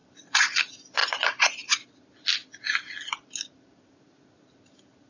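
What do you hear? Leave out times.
Crunchy, crackling handling sounds of slime and makeup being worked by hand, in scattered short clusters with quiet gaps between.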